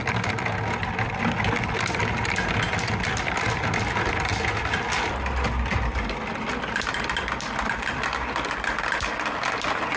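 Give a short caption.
Several balls rolling and rattling along a plastic marble run of TrixTrack wave slopes, rain gutters and clear pipes. It is a continuous rolling rumble laced with many quick small clicks.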